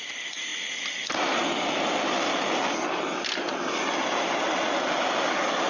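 Handheld gas blowtorch running on its canister: a hiss with a faint whistle, then a sharp pop about a second in, after which the flame gives a loud, steady rushing noise, with a second pop a couple of seconds later.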